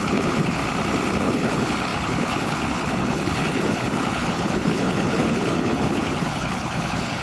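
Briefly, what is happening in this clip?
Tractor engine running steadily as it pulls a molehill destroyer drag mounted on a harrow packer bar across a field.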